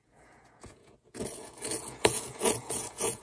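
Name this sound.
scraping tool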